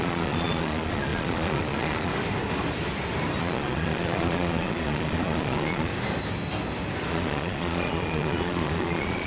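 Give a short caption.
Train rolling past with its steel wheels squealing against the rail over a low rumble.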